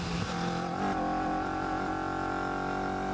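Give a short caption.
Caterham R400's engine heard from inside the open cockpit at speed on track, revving hard.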